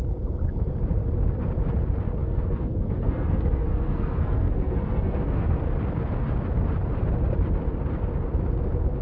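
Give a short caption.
Heavy wind noise buffeting an action camera's microphone on a road bike descending at speed. It is a steady, loud rush with a faint even hum beneath it.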